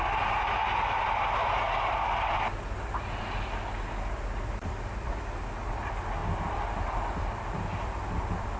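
A geyser erupting: a steady rushing hiss of water and steam jetting from the vent. It cuts off suddenly about two and a half seconds in, leaving a quieter steady background noise with a low rumble.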